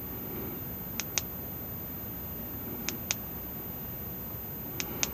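Push-button switch on an LED tactical flashlight being clicked, each press a quick double click, about every two seconds: the light being stepped through its output modes.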